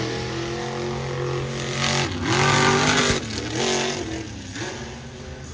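Monster truck engine revving hard as the truck drives the dirt track. Its pitch rises and falls, dips briefly about two and a half seconds in, then surges to its loudest and eases off toward the end.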